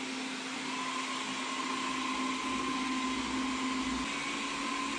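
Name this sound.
robot vacuum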